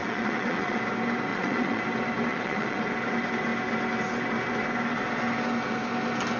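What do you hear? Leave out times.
Metal lathe starting up.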